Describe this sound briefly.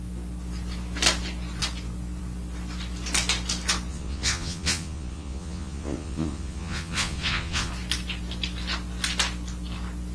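Wrapping paper rustling and crinkling as it is folded and creased around a box in a diagonal wrap, with irregular sharp crackles throughout. A faint steady low hum runs underneath.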